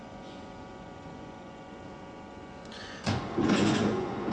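Auto slider painting machine running with a steady hum made of several fixed tones. About three seconds in, a louder burst of noise lasts just over a second.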